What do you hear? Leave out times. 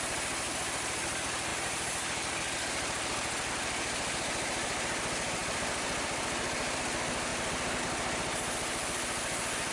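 Sawmill saw and its engine running steadily as a mahogany log is fed through by hand. A constant loud machine drone with a steady hum underneath, unchanged throughout.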